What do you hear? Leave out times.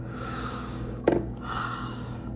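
Close-miked eating mouth sounds between bites of saucy fried chicken.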